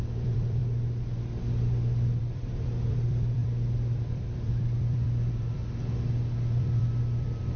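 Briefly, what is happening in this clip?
Cape Air Cessna 402's twin piston engines droning steadily at approach power, heard from inside the cockpit, the level swelling and easing gently.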